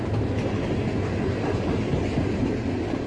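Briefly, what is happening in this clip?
Freight train's tank cars rolling past, steel wheels rumbling and clicking on the rails.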